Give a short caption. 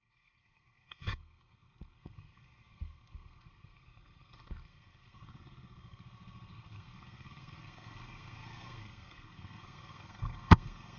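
Kawasaki ER-6n's parallel-twin engine running on the move, its pitch rising and falling with the throttle, heard through a bike-mounted action camera over a steady rush of wind and road noise.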